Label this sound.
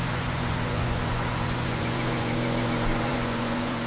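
bird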